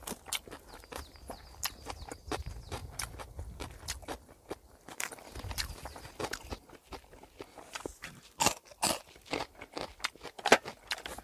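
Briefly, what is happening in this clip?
A person eating a meal: chewing and crunching with irregular sharp clicks of utensils against the food container.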